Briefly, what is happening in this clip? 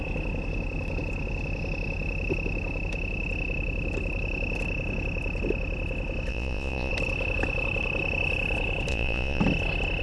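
Small boat engine idling steadily, with a steady high-pitched tone over it and a few faint clicks.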